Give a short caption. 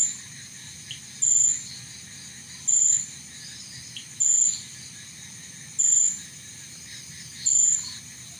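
Nighttime chorus of insects and other night creatures: a steady high drone.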